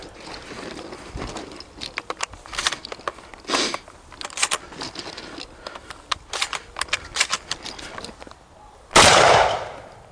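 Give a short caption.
Gunshots from a long gun on a shooting stage.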